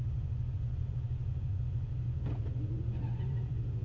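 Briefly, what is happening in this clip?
Turbocharged 2JZ inline-six of a VH Commodore idling with a steady, loud low drone inside the cabin.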